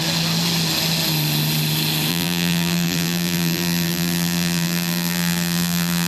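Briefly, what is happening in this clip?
Turbocharged diesel engine of a light pro stock pulling tractor running flat out under the load of the weight-transfer sled.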